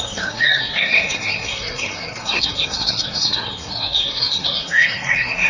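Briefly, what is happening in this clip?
Several songbirds singing and calling at once, with many short chirps and whistles overlapping throughout.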